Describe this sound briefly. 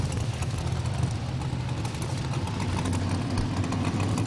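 Big-block Chevrolet engine of about 700 cubic inches in a 4x4 modified pulling truck running steadily at a low, even speed after its pull, with the arena's steady background noise underneath.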